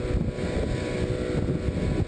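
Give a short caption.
Outboard motor running steadily at speed, pushing a small aluminium skiff, over a rushing noise of wind and water.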